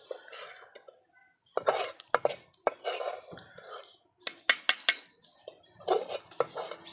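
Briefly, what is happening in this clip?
A metal utensil scraping and clinking against a kadai (Indian wok) as fried onions are lifted out of the hot oil. Irregular scrapes and knocks.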